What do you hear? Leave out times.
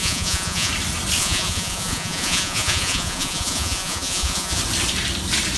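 Water spraying from a garden hose onto a dog's wet coat and splashing on patio pavers: a steady hiss broken by irregular splashes.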